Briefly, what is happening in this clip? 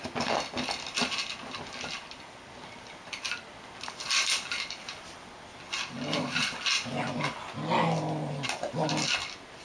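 Cocker spaniel knocking a plastic Tug-a-Jug treat toy about, giving scattered clicks and clatters.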